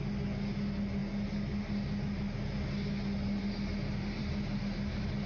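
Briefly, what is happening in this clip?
Steady, loud engine drone with a constant deep hum, from the airliner and de-icing trucks during an aircraft de-icing operation.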